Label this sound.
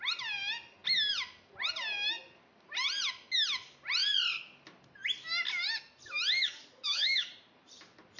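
parakeet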